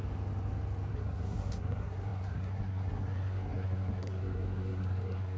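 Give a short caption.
Cabin drone of a 1992 Nissan Caravan's TD27 four-cylinder turbo diesel cruising at about 100 km/h and 3,000 rpm, mixed with road and wind noise: a steady low hum with a faint whine above it.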